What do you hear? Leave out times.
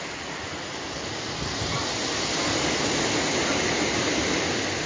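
Steady rushing wind noise buffeting the microphone.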